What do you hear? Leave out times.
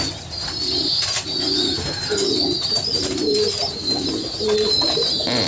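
Domestic pigeons cooing.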